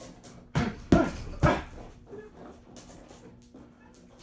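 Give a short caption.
Boxing gloves hitting a heavy punching bag with slaps and thuds. The punches come in quick combinations of two or three, with short pauses between them.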